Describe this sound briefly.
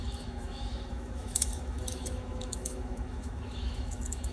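Scissors snipping a plastic drinking straw: short sharp snips at irregular intervals over a steady low hum.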